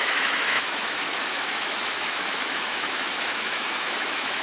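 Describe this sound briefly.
Small stream flowing steadily, a continuous rush of running water.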